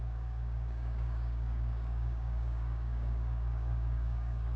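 Steady low hum, unchanging throughout, with faint even background noise above it.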